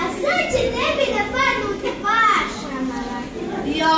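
Children speaking into microphones, reciting in turn.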